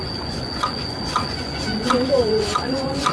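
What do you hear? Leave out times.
Large knife chopping a lemongrass stalk on a wooden chopping board.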